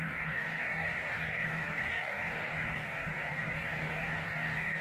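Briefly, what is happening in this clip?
Kubota DC60 rice combine harvesters running while cutting rice: a steady diesel engine drone with a strong high hum over it. The sound grows gradually fainter as the nearer machine moves away.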